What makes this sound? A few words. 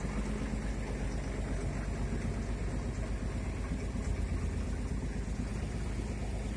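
crane engine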